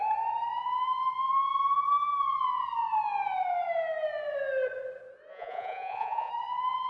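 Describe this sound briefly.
Emergency vehicle siren in a slow wail.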